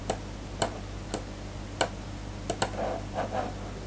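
Optical PC mouse buttons clicking: about six single sharp clicks at uneven intervals, with a quick pair about two-thirds through.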